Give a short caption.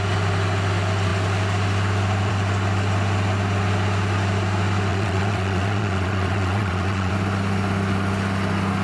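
Crawler bulldozer's diesel engine running steadily while pushing sand.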